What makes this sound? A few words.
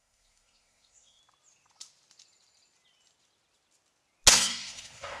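shotgun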